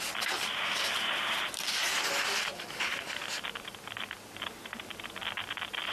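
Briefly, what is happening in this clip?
Scraping, rustling and crackling noise with many sharp clicks on a telephone-call recording.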